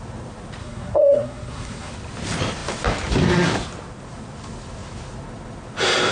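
A short, sharp ping with a brief ringing tone about half a second in, the loudest sound. Then a rustle with two soft knocks, and near the end a man breathing out hard through pursed lips.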